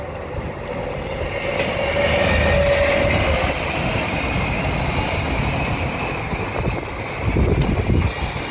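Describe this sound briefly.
Steady outdoor background rumble.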